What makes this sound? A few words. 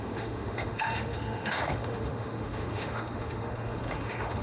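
cooking pan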